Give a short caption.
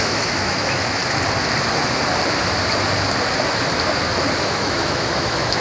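A steady, loud hiss of floodwater rushing down a street in heavy rain.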